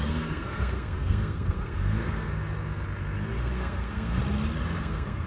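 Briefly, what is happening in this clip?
Land Rover Defender 300Tdi's four-cylinder turbodiesel working under load as the pickup crawls up a rough, muddy off-road slope, its revs rising and dropping back again and again with the throttle.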